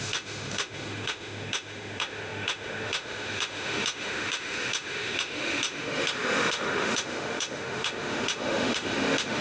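Hand hammer striking a red-hot rebar bar on a steel anvil in a steady rhythm of about two sharp metallic blows a second, forging the bar flat.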